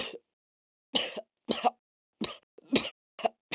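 A young man coughing in a fit of about eight harsh, irregular coughs, choking on cigarette smoke as an inexperienced smoker.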